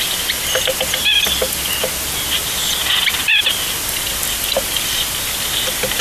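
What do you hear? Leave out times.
Small birds calling.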